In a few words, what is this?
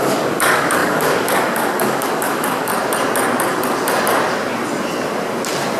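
table tennis ball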